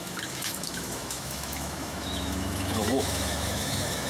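Water splashing and dripping as a fluorescent tube is lifted out of a bucket of water, with small drips and splashes in the first second.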